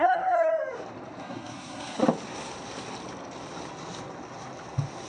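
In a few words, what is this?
paint pouring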